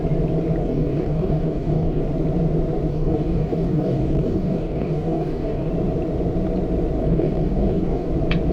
Old Lock near Houtrustweg, Den Haag - hydrophone rec underneath the lock
Mic/Recorder: Aquarian H2A / Fostex FR-2LE
The Hague, The Netherlands, 29 April 2009, 18:40